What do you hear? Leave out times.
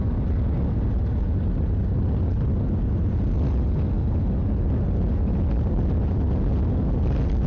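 Steady, loud low rumble of a vehicle driving at speed along the road: road and wind noise.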